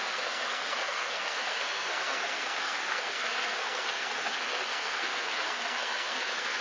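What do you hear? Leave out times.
Shallow stream running low, trickling and splashing over moss-covered limestone tufa terraces (sinter steps) in a steady, even water sound.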